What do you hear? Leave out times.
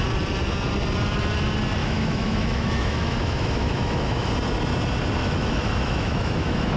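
Two-stroke Tag Cadet racing kart engine running hard, its revs rising and falling through corners.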